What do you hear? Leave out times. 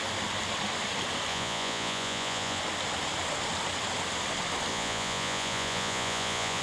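Rushing water of a rocky creek running in rapids and small falls, a steady even rush that grows a little louder in the latter part.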